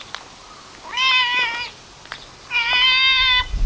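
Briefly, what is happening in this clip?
Domestic cat meowing again and again.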